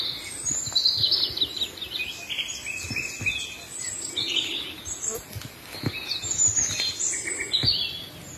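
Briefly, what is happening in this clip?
Several songbirds singing.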